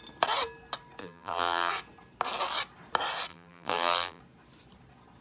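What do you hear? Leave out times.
Minced garlic being scraped off a plastic cutting board into a ceramic bowl: about six short rasping scrapes in quick succession.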